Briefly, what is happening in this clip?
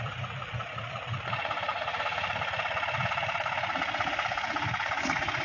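John Deere 5050 tractor's diesel engine running hard while the tractor rears up on its rear wheels.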